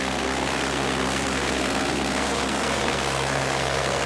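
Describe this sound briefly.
Maddox Dragon 300-pound-thrust pulsejet, fitted with a new vortex intake, starting up: two short bursts of hiss.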